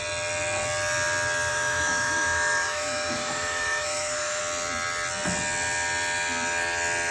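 Electric dog-grooming clippers running steadily, a continuous motor buzz as the blade is worked over a dog's head.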